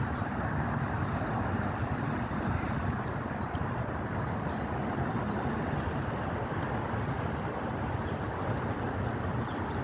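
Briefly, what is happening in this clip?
Wind buffeting the microphone: a steady, fairly loud rush with a choppy, rumbling low end.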